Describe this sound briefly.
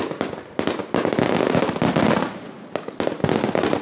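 Fireworks display.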